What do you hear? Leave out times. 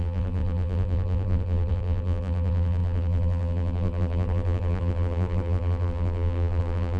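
Kawasaki sports motorcycle's engine running as the bike rides off at low speed.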